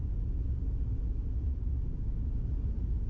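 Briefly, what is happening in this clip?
PESA Twist II 2010N tram running, a steady low rumble heard from inside the driver's cab.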